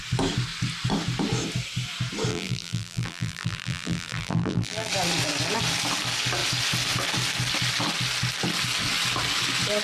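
Papad frying in hot oil in an iron karahi, with a spatula scraping and clicking against the pan. About four and a half seconds in, the sizzling jumps sharply louder and stays loud as chopped onion goes into the hot oil.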